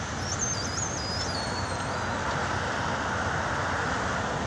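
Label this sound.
traffic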